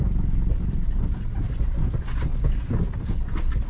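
Low rumble inside a car driving slowly over a rough, rutted dirt road, with a few sharp knocks and rattles from the car about halfway through and near the end.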